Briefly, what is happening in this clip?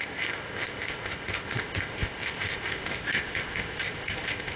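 Small plastic spatula stirring a thickening paste of powder and water in a small plastic cup: faint, quick, irregular light clicks and scrapes of plastic on plastic.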